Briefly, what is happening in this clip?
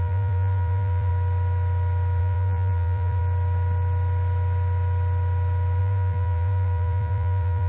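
Laptop cooling fan running steadily, picked up by the laptop's built-in microphone: a constant low hum with several faint steady whining tones above it.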